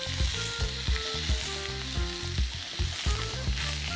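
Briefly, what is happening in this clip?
Marbled beef steaks sizzling on a hot round griddle pan set on a kerosene heater: a steady frying hiss.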